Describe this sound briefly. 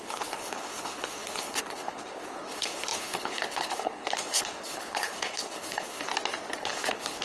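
Origami paper being folded and creased by hand: irregular crisp crackles and rustles as the sheet is handled and pressed, coming in flurries with short lulls between.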